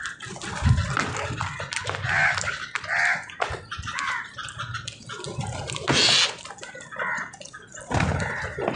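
A flock of house crows calling in short caws while feeding, mixed with sharp taps of beaks pecking at a plastic food bowl. A brief loud rustle about six seconds in.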